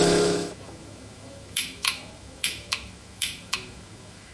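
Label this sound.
fuel pump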